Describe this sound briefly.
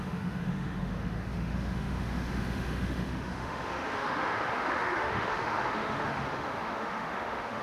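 Highway traffic.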